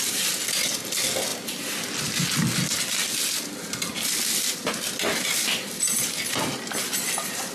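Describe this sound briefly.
Pieces of toast being dropped into a plastic food processor bowl: light scattered knocks and rustling.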